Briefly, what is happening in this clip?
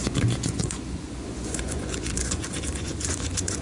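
A plastic spatula scraping and digging pressed eyeshadow out of a palette pan.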